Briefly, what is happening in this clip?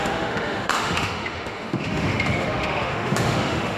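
Sports hall with several badminton games going: sharp racket hits on shuttlecocks at irregular intervals over steady background chatter.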